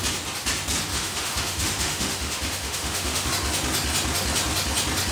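Rumley OilPull tractor engine running at a steady, even rhythm of heavy low exhaust beats.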